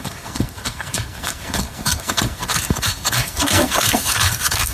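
Hoofbeats of a Nez Perce horse moving at speed on a dirt arena: a run of quick strikes, loudest about four seconds in as the horse passes close by.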